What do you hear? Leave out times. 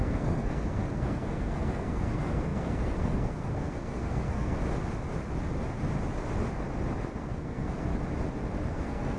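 Steady wind rush buffeting the camera's microphone on a moving motorcycle, a loud, even roar with the motorcycle's running buried beneath it.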